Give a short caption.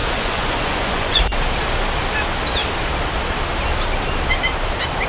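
Wind blowing through leaves as a steady rustling hiss.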